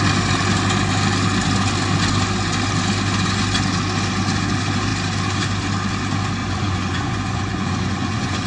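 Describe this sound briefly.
Swaraj 744 XT tractor's diesel engine running steadily under load as it drives a front-mounted reaper binder through standing wheat.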